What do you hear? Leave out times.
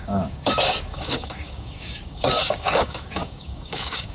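Shovel scraping into soil and tipping it around a tree's base: a series of short scrapes and knocks at irregular intervals.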